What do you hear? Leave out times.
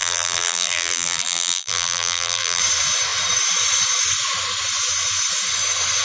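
Brazing torch flame hissing steadily as copper refrigerant line joints on a heat-pump compressor are brazed.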